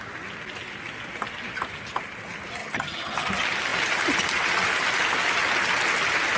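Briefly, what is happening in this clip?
Table tennis ball clicking sharply off bats and table in rallies, over the noise of an indoor crowd.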